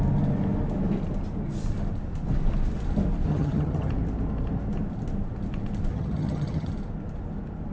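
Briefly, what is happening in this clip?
Interior running sound of a Hino Blue Ribbon City KL-HU2PREA city bus's diesel engine and drivetrain.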